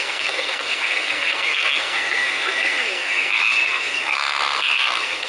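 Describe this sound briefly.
A steady chorus of waterfowl calls from a mixed flock of ducks and other wetland birds.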